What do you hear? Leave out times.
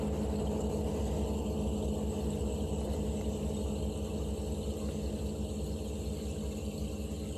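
Large Broder Oetken Triangel gongs ringing out after being played: a dense hum of many low overtones fading slowly, with no new strike.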